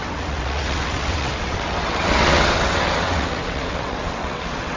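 Road traffic: a vehicle passes close by with a low engine rumble and a rush of tyre and air noise that swells to a peak about two and a half seconds in, then fades.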